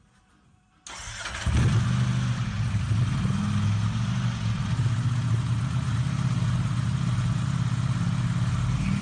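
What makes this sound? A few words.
motorcycle engine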